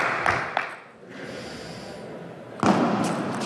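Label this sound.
table tennis ball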